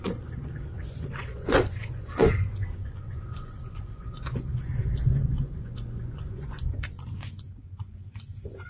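Toyota Kijang engine idling as a low steady rumble, which fades out about six and a half seconds in. Two sharp knocks come a little under one and a half seconds in and again about half a second later, and light clicks and rattles run throughout.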